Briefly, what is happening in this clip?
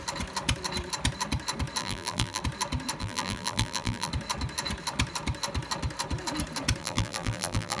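Fairbanks-Morse Z 1 1/2 hp hit-and-miss stationary engine, a single-cylinder hopper-cooled engine, running with a steady rapid beat of exhaust and valve knocks.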